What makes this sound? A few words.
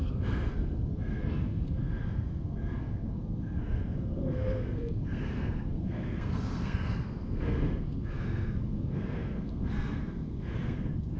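breathing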